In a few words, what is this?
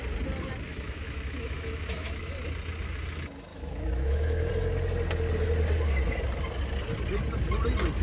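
jeep engine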